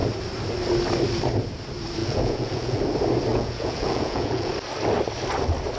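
Wind buffeting the microphone of an action camera mounted on a stand-up paddleboard's nose, mixed with the rush and spray of water as the board rides a breaking wave. The noise is loud and gusty, pulsing unevenly.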